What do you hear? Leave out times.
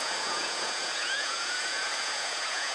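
Small birds chirping with short, quick calls over a steady outdoor hiss.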